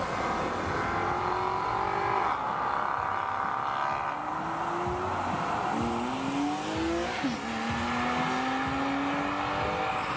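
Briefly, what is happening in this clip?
Chevrolet Corvette C7's V8 accelerating hard away through the gears, its note climbing steadily and dropping back at each upshift. Further on, a few shorter rising pulls of engines accelerating.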